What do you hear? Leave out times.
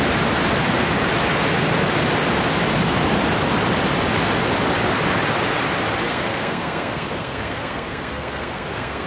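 Ocean surf washing in over a rocky sand beach.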